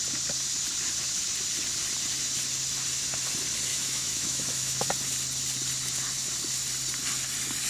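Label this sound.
dog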